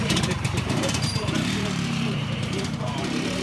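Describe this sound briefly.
Two-stroke Yamaha motorcycle pulling away hard.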